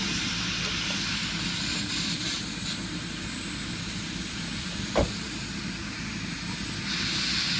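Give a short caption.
Police helicopter running on the ground, a steady turbine hiss over the low rotor noise.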